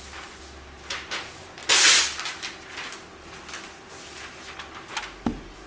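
Objects being handled on a work table: scattered clicks and taps, a short loud rustling clatter about two seconds in, and a dull thump shortly before the end.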